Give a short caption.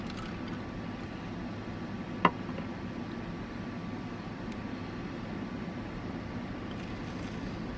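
A steady low hum with a faint high whine, and a few sharp clinks of a metal spoon against a metal cup of ice.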